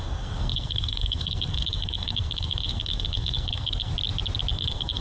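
A frog calling from the pond: a fast, high-pitched pulsed trill that starts abruptly about a second in and keeps going without a break.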